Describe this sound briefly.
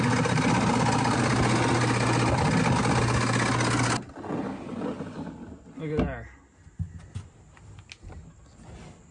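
A small 1959 Meadows Mill 8-inch stone gristmill running and grinding shelled corn into grits and fine cornmeal.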